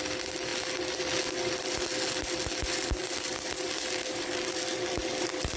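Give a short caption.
Shielded metal arc (stick) welding with a 1/8-inch 7018 electrode at about 110 amps, reverse polarity, running a vertical-up cap pass: a continuous crackling arc with frequent sharp pops, over a steady tone.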